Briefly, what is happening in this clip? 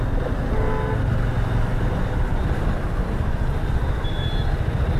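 Hero Karizma XMR 210's 210cc liquid-cooled single-cylinder engine running on the move in city traffic, with road noise.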